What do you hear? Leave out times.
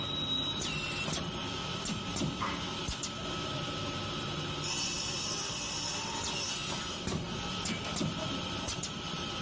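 Automatic copper tube cutting machine running.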